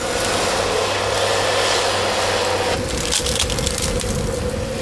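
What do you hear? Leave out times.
Wheel loader's diesel engine running under load with a steady whine while its bucket tips waste onto a compost heap, with scattered knocks and rattles of the load.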